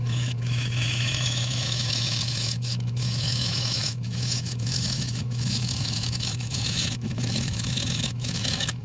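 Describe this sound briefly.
Turning tool cutting the outside of a spinning acacia bowl blank on a Nova 3000 wood lathe: a loud scraping cut over the lathe's steady hum.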